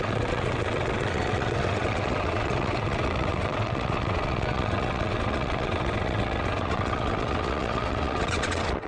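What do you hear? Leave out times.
Dirt bike engine running under varying throttle on an enduro trail ride.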